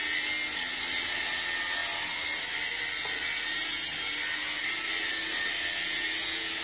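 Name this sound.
angle grinder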